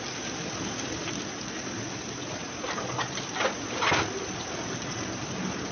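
Chopped onions, green chillies and curry leaves frying in hot oil in a pan: a steady sizzle with a few sharp crackles, the loudest about two-thirds of the way through.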